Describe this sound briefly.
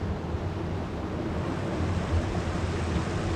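Mountain creek rushing and cascading over rock ledges.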